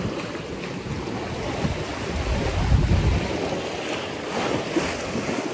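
Wind buffeting the microphone over the rush of ocean waves, aboard a sailboat broad reaching offshore. The low buffeting is heaviest about halfway through.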